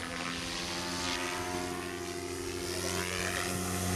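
Align T-Rex 600E electric RC helicopter flying 3D aerobatics: a steady hum from its motor and rotor, with sweeping whooshes from the blades, growing louder near the end.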